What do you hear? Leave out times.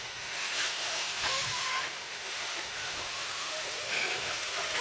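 Fast whitewater rushing and splashing, with the whine of a modified NQD RC jet boat's motor and Graupner jet drive rising and falling several times as the throttle is worked.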